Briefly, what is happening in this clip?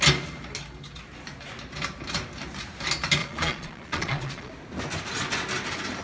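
Irregular knocks, clanks and scraping of wheelbarrow parts and hand tools being handled and fitted together during assembly.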